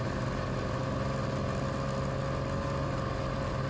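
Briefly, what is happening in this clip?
1978 John Deere Liquifire snowmobile's two-stroke engine running steadily at trail speed, heard from the rider's seat.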